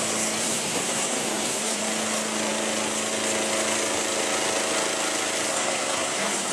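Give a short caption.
Hot air balloon inflation: a small-engine inflator fan runs steadily.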